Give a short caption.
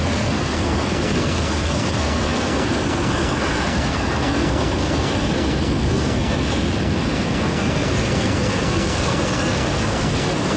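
Short Norfolk Southern freight train coming through a junction.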